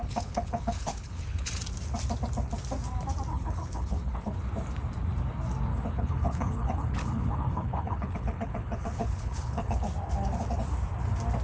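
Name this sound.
chicken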